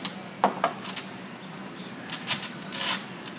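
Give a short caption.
Clear self-adhesive plastic protective film crinkling and rustling in irregular bursts as hands smooth and press it onto a bathtub, with a few sharper clicks.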